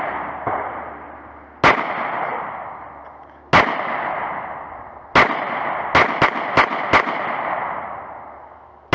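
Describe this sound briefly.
Beretta Px4 9mm pistol firing. A fast string of about fourteen shots comes first.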